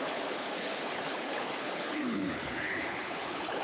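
Mountain trout stream rushing steadily over rocks, with a short groan from a man's voice sliding down in pitch about two seconds in.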